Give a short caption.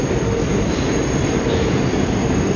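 New York City subway train rumbling on the rails through the tunnel, with thin, steady high-pitched wheel squeals over it. It grows a little louder as a train approaches the platform.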